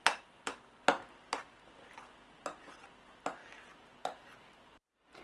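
Metal spoon clinking against the side of a glass bowl while stirring a thick tomato-and-apple purée: sharp clicks about twice a second, stopping about four seconds in.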